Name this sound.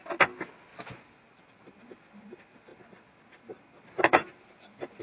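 belt grinder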